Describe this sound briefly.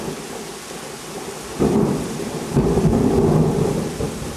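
Thunder: a sudden clap.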